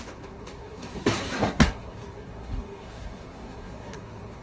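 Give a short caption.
Scattered clinks and knocks of cutlery and dishes on a dining table during a meal.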